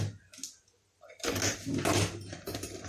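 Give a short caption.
A sharp knock with a short ring-out.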